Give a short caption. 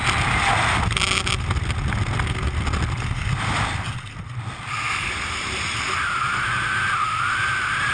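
Freefall wind rushing over a body-worn camera's microphone, loud and steady.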